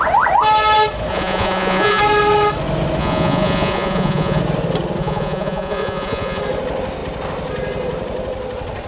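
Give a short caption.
Motorcycle engine running steadily, with a horn sounding over it.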